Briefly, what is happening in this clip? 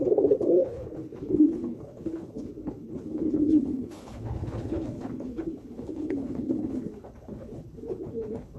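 Several male domestic fancy pigeons (Polish Owls and crested pigeons) cooing, many low calls overlapping in bouts that swell and fade, in a small enclosed loft.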